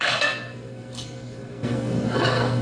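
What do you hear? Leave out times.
Dishes and kitchen utensils clattering on a countertop.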